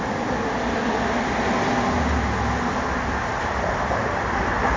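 Steady road noise with a low rumble, as heard inside a moving vehicle.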